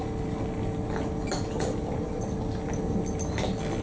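Cats eating from small ceramic bowls: faint, scattered clicks and ticks of chewing and of bowls and teeth against the ceramic, the sharpest one about four seconds in, over a faint steady hum.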